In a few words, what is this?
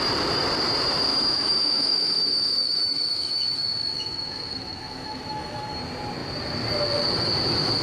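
train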